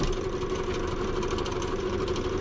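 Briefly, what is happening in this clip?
Small sailboat's engine running steadily while motoring, a constant even hum.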